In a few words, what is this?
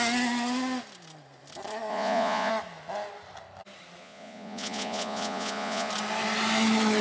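rally car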